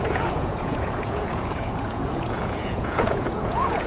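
Steady low wind noise on the microphone and water lapping against an idling boat's hull.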